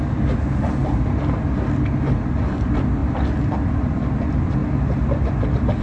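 Steady low mechanical hum and rumble, with a few faint light clicks.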